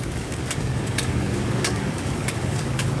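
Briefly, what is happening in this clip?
Metal spatula and ladle scraping and clinking against a flat iron frying pan as cubes of rice-flour cake fry, with a steady low rumble of street traffic.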